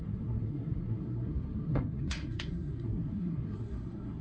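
Steady low rumble of air conditioning blowing from a galley vent. A few sharp knocks come about two seconds in as a hinged wooden countertop storage lid is handled.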